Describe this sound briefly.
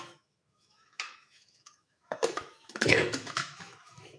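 Knocks and clatter as a steel mixer-grinder jar and its lid are handled.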